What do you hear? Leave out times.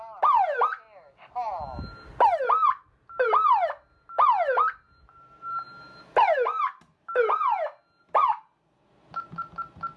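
Alarm siren of an ADT Safewatch Pro 3000 security system sounding.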